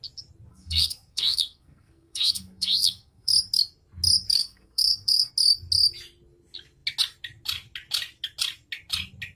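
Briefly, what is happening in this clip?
Long-tailed shrike singing a long run of rapid, scratchy chattering notes.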